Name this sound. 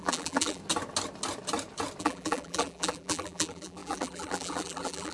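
whisk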